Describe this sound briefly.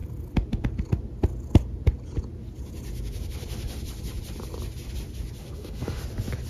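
Domestic cat purring close to the microphone, a low steady rumble, overlaid by frequent crackling rubs of fur against the microphone as the cat is stroked.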